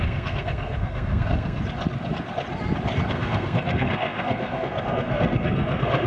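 ALCo WDG3A diesel locomotive, with its 16-cylinder ALCO 251 engine, running steadily as it hauls a passenger train, over a fast clatter of clicks. It grows gradually louder as the train comes closer.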